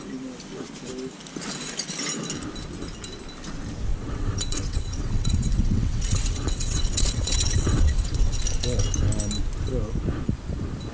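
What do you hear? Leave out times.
Metal climbing rack of cams, nuts and carabiners clinking and jingling on a harness as a climber moves up a granite crack.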